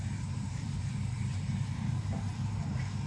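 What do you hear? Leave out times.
Chicken and onion sizzling in a metal wok while being stirred with a wooden spatula, over a steady low hum that is the loudest sound.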